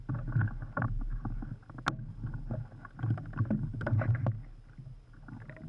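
Irregular knocks and thumps on the hull and deck of a Hobie Adventure Island kayak as a person moves about and clambers forward on it, with one sharp click about two seconds in, settling down near the end.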